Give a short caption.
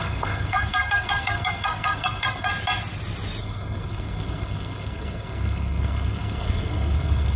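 Egg masala sizzling steadily on a large flat steel tawa.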